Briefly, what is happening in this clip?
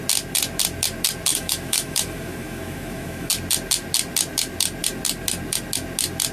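Benefit BROWVO! conditioning brow primer, a click-pen dispenser, clicked over and over to push product up to its brush tip on a new, never-used pen.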